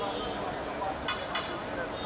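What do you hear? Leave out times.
Busy road traffic with several short vehicle horn honks, over indistinct voices.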